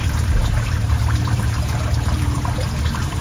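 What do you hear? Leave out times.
Water trickling and pouring steadily over a low rumble.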